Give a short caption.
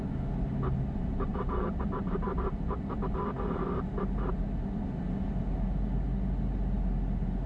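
Steady road and engine noise heard from inside a moving car.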